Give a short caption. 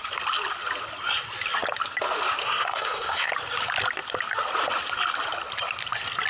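Water splashing from a swimmer's arm strokes right at the microphone held at the surface: a steady wash of water with irregular sharp splashes and drips.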